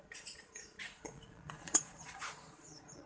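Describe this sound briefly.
Light metallic clinks and taps of hand tools and loosened bolt parts being handled on the scooter's engine hanger.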